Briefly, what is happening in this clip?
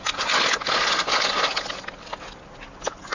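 Close-miked chewing and crunching of salad and corn chips.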